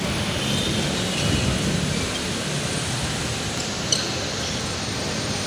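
Steady rumbling noise of an elevated light-rail station platform, with one brief high clink about three and a half seconds in.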